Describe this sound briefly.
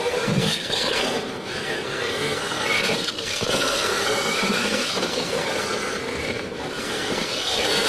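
Radio-controlled monster trucks racing: their electric motors and geartrains whine, the pitch rising and falling as they accelerate and let off, over tyre noise on dirt, with a couple of sharp knocks from the trucks hitting the ground.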